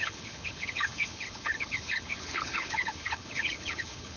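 A flock of young broiler chicks peeping faintly: a steady chatter of short high chirps, several a second, overlapping one another.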